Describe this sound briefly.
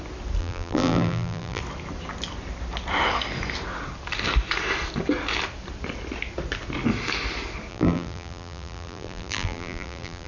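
Close-miked chewing and biting of fried chicken and pizza.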